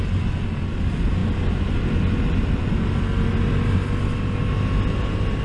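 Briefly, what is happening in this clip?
Motorcycle engine running under way, its pitch climbing and falling several times as the rider accelerates and eases off through the bends, with steady wind noise over the microphone.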